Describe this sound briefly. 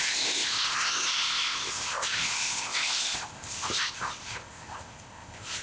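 A lawn sprinkler head hissing as it shoots a jet of water, with splashing as Rottweilers bite at the spray. The hiss breaks off briefly several times.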